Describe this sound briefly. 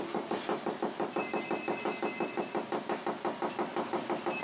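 Chef's knife quickly shredding a rolled bundle of perilla leaves on a plastic cutting board.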